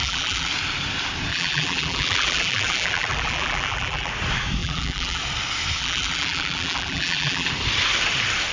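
Wind buffeting the microphone of a camera moving along with a bicycle, a low rumble under a hiss that swells and ebbs every couple of seconds. It fades out near the end.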